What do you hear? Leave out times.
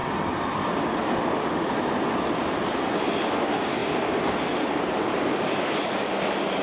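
An R142 New York City subway express train running through the station without stopping: a steady loud rush of steel wheels on rail.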